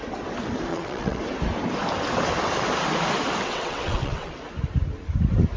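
Small sea waves washing in, with a broad swell of surf hiss about one and a half seconds in. Wind gusts rumble on the phone's microphone near the end.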